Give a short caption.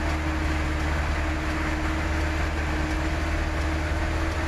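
Dump truck's diesel engine running steadily while driving, heard from inside the cab: a loud, low, even drone that holds one pitch throughout.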